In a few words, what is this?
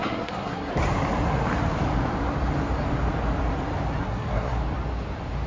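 traffic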